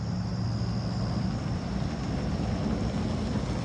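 Steady outdoor background: a low, even hum under a high, unbroken drone like insects calling.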